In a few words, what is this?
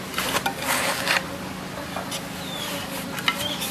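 rooster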